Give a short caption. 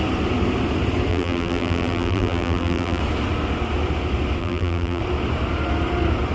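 Steady machinery drone with a deep hum and a wide hiss.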